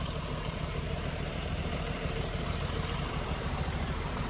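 Portable generator's engine running steadily at close range.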